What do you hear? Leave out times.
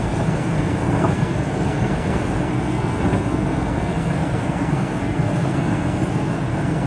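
Heavy diesel engine of a Liebherr 974 excavator running steadily under load while it loads a dump truck.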